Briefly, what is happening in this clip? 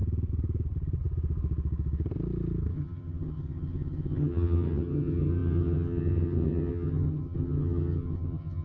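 Enduro motorcycle engine running under way, its pitch rising and falling repeatedly with the throttle.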